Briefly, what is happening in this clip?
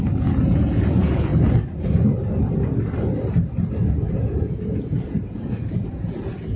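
Jet airliner cabin noise as the plane rolls on the ground: a steady low rumble of engines and wheels.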